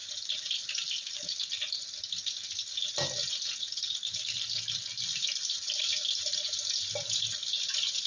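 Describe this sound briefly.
Cempedak fritters deep-frying in hot oil in a wok: a steady sizzle full of small crackles.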